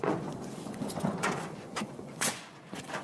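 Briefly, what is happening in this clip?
Sharp cracks of nails being driven to fasten aluminum Rustic Shingle metal roof panels and their clips.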